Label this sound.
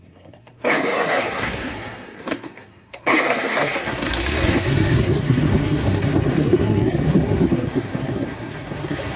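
tractor engine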